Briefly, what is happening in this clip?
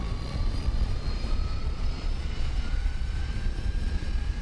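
Airbus A320 jet engines running loud, a dense roar over a low hum, with a thin whine that rises slowly in pitch as the engines spool up.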